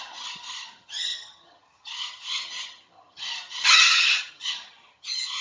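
Goffin's cockatoos giving a run of short, harsh squawks, with the loudest screech about three and a half seconds in.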